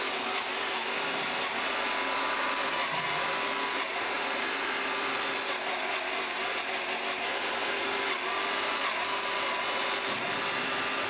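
Electric cone grinder running steadily as its rotating cone grinds peanuts into peanut butter: a continuous mechanical whir with a constant hum underneath.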